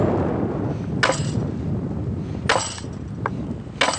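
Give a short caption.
Wooden mallet striking the back of a hatchet set in a log, driving it down to split the log lengthwise.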